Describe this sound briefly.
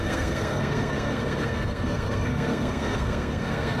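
ATV running steadily at riding speed along a gravel road shoulder: an even engine drone mixed with tyre and wind noise.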